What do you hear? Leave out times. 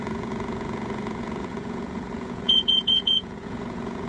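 Car engine idling steadily, its exhaust piped into a box holding a Mudder carbon monoxide and smoke detector.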